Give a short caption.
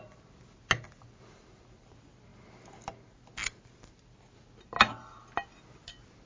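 Small metal tools and parts clinking and knocking on a workbench as they are handled and set down, a few light clicks early.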